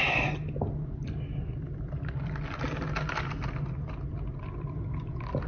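A man drinking an iced drink from a clear cup: a breathy exhale at the start, then soft sipping and small clicks of ice against the cup, over a steady low hum.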